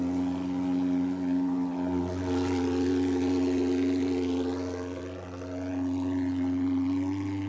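Portable thermal fogging machine's pulse-jet engine running with a loud, steady buzzing drone as it blows out insecticide fog for mosquito control, its pitch shifting slightly now and then.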